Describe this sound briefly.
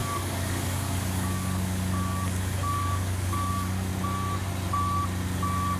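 Tigercat LX822C tracked feller buncher's diesel engine running steadily as the machine moves.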